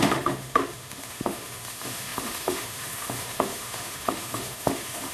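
A spatula scraping and knocking against a kadai as a brinjal and fenugreek-leaf curry is stirred, with irregular knocks over a steady sizzle from the hot oil.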